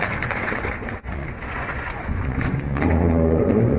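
Low murmur of voices from a small crowd standing close by, rising a little about three seconds in.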